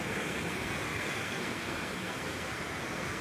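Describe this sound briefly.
Ocean surf breaking and washing up a sandy beach, a steady rush with no bird calls standing out.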